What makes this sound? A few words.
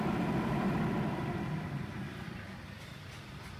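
car engine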